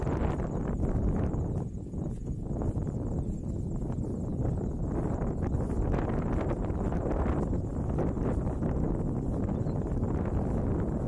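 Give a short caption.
Wind buffeting the microphone, a loud, gusting low rumble that swells and dips throughout.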